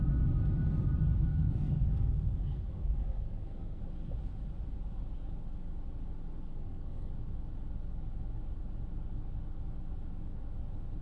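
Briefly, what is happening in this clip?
Car road noise picked up by a dashcam in a moving car: a steady low rumble of engine and tyres.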